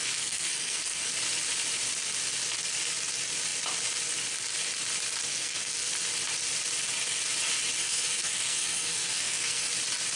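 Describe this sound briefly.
Two New York strip steaks sizzling in a cast-iron skillet, a steady high hiss of frying.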